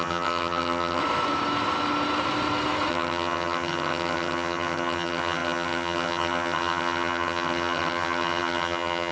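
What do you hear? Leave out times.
Sur-Ron X electric dirt bike's motor and chain drive whining while riding, with tyre and wind noise.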